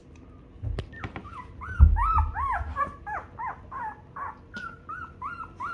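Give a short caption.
Two-week-old puppies whimpering and squealing while nursing.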